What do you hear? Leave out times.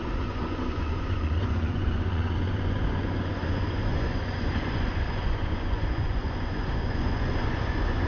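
Honda XL1000V Varadero's V-twin engine running steadily under way, with wind rush over the bike. The engine note rises and falls a few times as the road changes.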